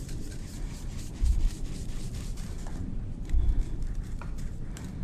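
Shaker of adobo seasoning shaken over a brisket in a foil pan: quick, dry rattling and spattering of the granules, densest in the first half. Two dull low thumps come about a second in and again near the middle.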